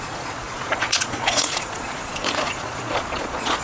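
A person chewing crunchy food close to the microphone: a quick run of crisp crunches about a second in, then softer, scattered crunches.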